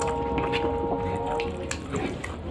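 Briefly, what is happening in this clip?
Close, wet eating sounds of a mouthful of rice and vegetables eaten by hand: chewing, lip smacks and small clicks.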